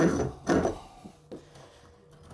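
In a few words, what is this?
pipe reamer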